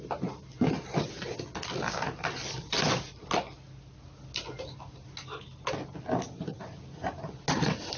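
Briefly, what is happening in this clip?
Scattered clicks, knocks and rustles of hands working in a cardboard box, cutting plastic ties and freeing a toy RC buggy from its packaging.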